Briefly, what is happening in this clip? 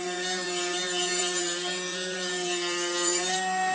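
Table saw running and ripping a wooden board into strips: a steady motor hum that wavers slightly as the blade cuts, under a rasping cutting noise.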